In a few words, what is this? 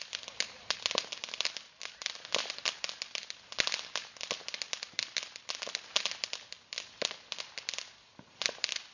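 fireworks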